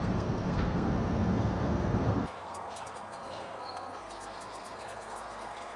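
A steady rushing outdoor noise with a low hum cuts off sharply about two and a half seconds in. It gives way to a quieter open-country background in which small birds chirp in quick, high calls for a few seconds.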